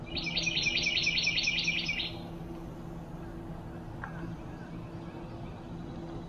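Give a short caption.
Boat-tailed grackle calling.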